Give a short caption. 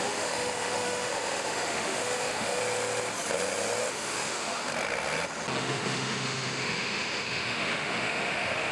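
Farm tractor diesel engines running at full load as they pull a weight-transfer sled, with the engine note shifting in pitch several times.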